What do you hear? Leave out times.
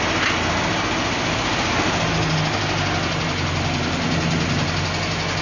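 Land Rover Series 3 Lightweight's 200Tdi diesel engine running steadily at low revs as the vehicle moves slowly.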